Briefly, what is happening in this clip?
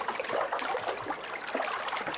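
Water lapping and trickling around a small boat, with a steady patter of small splashes.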